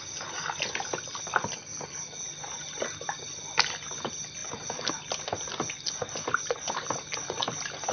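A spoon stirring coconut milk into a thick chocolate mixture in a plastic bowl: liquid sloshing and swirling, with irregular light taps of the spoon against the bowl. A steady high cricket trill runs in the background.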